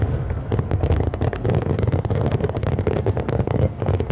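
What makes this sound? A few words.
fireworks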